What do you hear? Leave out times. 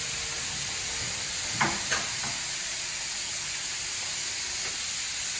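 Superior Sidetrac 700 touch-free car wash spraying water.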